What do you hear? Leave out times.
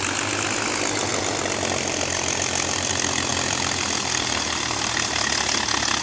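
Supermarine Spitfire's Rolls-Royce Merlin V12 engine running at low power as the fighter rolls along the runway after landing.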